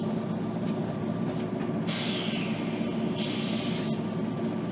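Scania DC9 five-cylinder diesel of a Scania OmniCity bus running steadily at idle. About two seconds in come two hisses of compressed air from the bus's pneumatics, each about a second long.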